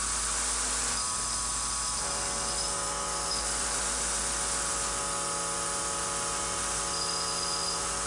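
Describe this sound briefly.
Milling machine running.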